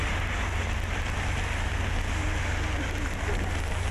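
Steady, loud outdoor noise of rain and city traffic with a deep low rumble, and faint voices in the background.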